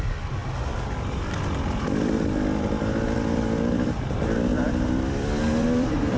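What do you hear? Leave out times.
2019 KTM 300 XC-W TPI's fuel-injected single-cylinder two-stroke engine under way on a trail, its pitch repeatedly climbing and falling as the throttle is opened and rolled off, over a steady low rumble.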